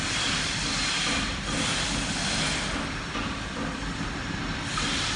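Steady low background rumble with no distinct events: room noise.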